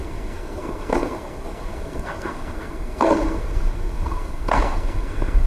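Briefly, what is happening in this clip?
Tennis ball struck by racquets in a baseline rally on a clay court.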